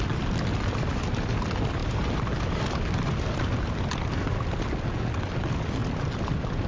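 Steady rushing noise, strongest in the low end, with a few faint ticks.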